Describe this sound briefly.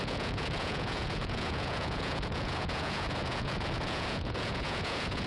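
Heavy wind rushing over the microphone of a camera riding on a motorcycle at highway speed, mixed with the steady drone of the engine and road noise. It is loud and heavily distorted.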